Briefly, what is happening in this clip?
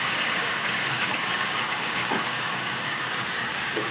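Model railway goods train of open wagons running on the track, a steady mechanical rattle and whirr with a few light clicks of wheels over rail joints.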